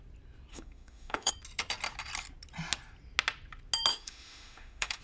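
Cutlery clinking against dishes at a table: scattered sharp clinks, a dozen or so, some ringing briefly.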